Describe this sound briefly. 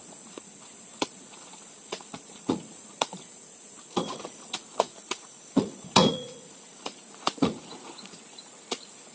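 Oil palm fruit bunches being spiked and thrown into a pickup's bed: irregular thumps and knocks.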